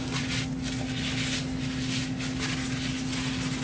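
Paper towel rustling in a series of soft crinkles as it is unfolded and spread out by hand, over a steady low hum.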